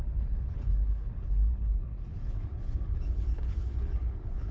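Steady low rumble of a motor vehicle on the move.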